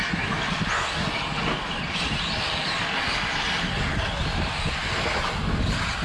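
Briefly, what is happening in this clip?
Electric RC buggies racing around a dirt off-road track, a faint motor and tyre noise heard under a steady low rumble.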